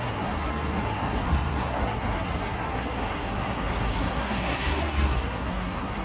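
Steady rumble and rushing noise of a train running by, with no distinct exhaust beats.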